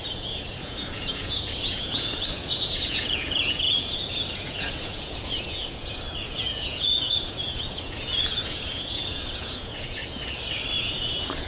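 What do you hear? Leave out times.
Wild birds chirping and twittering in short, quick phrases, with a few higher squeaks mixed in, over a steady outdoor background hiss.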